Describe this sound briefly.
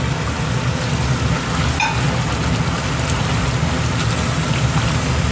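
Chicken curry simmering and sizzling in a pan on a gas stove while a spatula stirs it, over a steady low hum.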